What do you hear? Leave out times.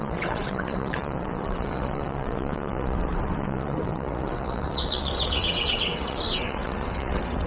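Birdsong.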